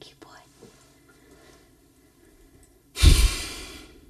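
A few faint small clicks, then, about three seconds in, a sudden loud breath blown close into the vocal microphone with a low pop, fading within a second.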